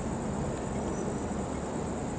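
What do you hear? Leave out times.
Crickets chirring in a steady high trill.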